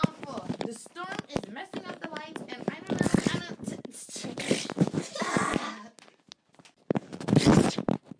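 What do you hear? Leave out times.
Children's wordless voices.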